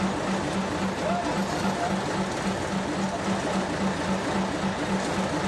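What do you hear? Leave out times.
A boat engine running steadily, with an even, rapid throb that never changes speed.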